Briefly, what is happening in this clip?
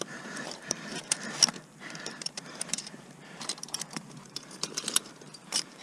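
Metal climbing hardware clinking, carabiners and ice screws jangling on an ice climber's harness, with scattered sharp ticks and scrapes against the ice.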